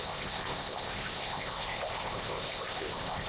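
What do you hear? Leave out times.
Running water: a shallow stream flowing over bare rock.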